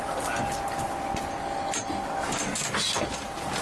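Steady rushing background noise on a fishing boat, with a faint steady hum and a few light knocks and clicks of handling on deck.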